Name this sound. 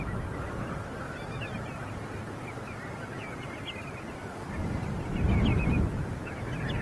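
goose flock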